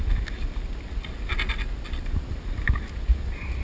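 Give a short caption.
Low wind rumble on the microphone.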